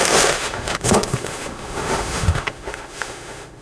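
Green tissue paper rustling and crinkling as a boxed gift is pulled out of a cardboard box, with one sharp knock about a second in; the rustling dies down toward the end.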